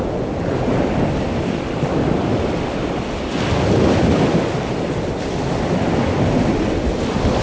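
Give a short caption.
Ocean surf on a beach.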